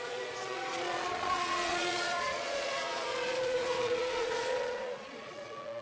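Ferrari Formula 1 car engine running at high revs past the track, one high-pitched note that sags slightly in pitch and climbs again near the end.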